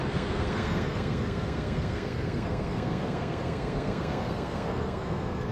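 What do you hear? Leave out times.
Ocean surf washing up a sandy beach in a steady rush, with wind buffeting the microphone.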